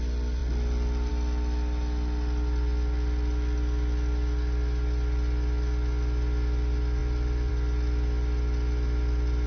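Hot-air reflow station blowing on a circuit board, its blower giving a steady low hum with a faint whine. The pitch pattern shifts slightly about half a second in. The heat is remelting the solder joints to close a cracked joint.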